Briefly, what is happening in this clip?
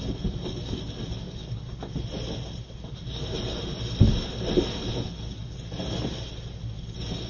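Steady background hiss and hum with scattered faint knocks and clicks.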